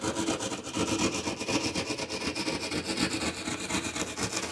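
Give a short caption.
Hand drywall saw cutting through plasterboard in rapid back-and-forth rasping strokes.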